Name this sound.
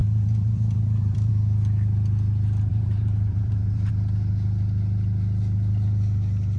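car exhaust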